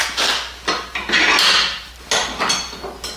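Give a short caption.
Irregular clanks, knocks and rattles of steel as a flat steel wheel rim and hand tools are handled and set down on a steel welding table and bench vise.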